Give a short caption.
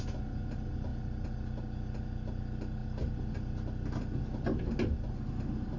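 Steady hum of a tram's on-board electrical equipment, heard inside the tram, with several fixed tones and a few scattered clicks.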